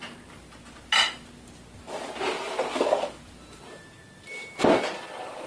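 Parts of a 3D printer kit being handled and set down on a table: a sharp clack about a second in, rustling, then a louder knock about four and a half seconds in.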